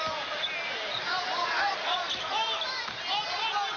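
Basketball game sound: sneakers squeaking sharply and repeatedly on the hardwood court and a ball bouncing, over arena crowd noise.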